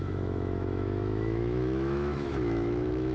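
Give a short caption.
Pit bike's small single-cylinder engine running under way, its pitch rising and falling with the throttle.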